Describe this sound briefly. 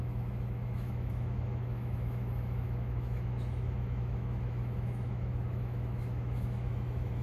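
A steady low background hum, even in level throughout.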